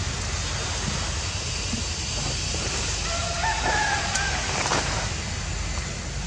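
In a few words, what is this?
outdoor ambience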